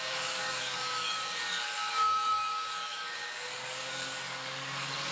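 Electric angle grinder running steadily under load, its disc grinding the rim of a steel CO2 tank bottom with a continuous scraping hiss over a high whine.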